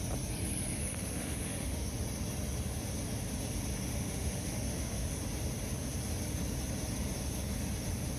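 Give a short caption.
New Idea Uni-System 801 power unit with an 818 combine running steadily while harvesting barley: a continuous drone of engine and threshing machinery.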